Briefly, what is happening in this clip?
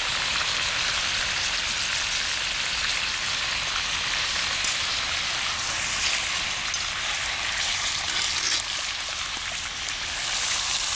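Pork roast searing in a cast-iron Dutch oven over a campfire: a steady, rain-like sizzle of meat in hot fat.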